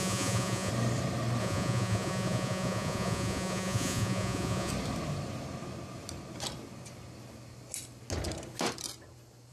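Tailor's steam iron pressing suit cloth, letting out a steady hiss of steam over a low hum for about five seconds before it fades. A few sharp clicks and knocks follow near the end.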